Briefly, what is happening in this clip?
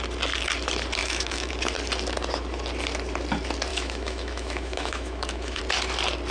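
Crinkly Shopkins blind-bag wrapper being handled and torn open by hand, an irregular run of crackles and rustles.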